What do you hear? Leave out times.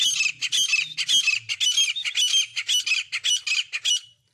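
Female grey francolin (desi teetar) calling: a short call.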